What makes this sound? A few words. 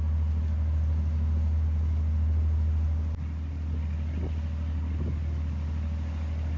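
ferry engine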